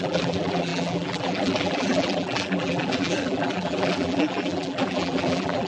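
Dump truck crawling in first gear over a rutted, rocky dirt road: the truck rattles and clatters steadily with many small knocks and bangs as it lurches over the bumps, over the engine's low running.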